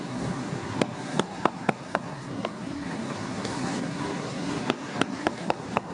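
Metal knife blade knocking and tapping on a plastic cutting board while spreading and cutting fish paste: a quick run of sharp knocks about half a second in and another around four and a half seconds in, over a steady background hiss.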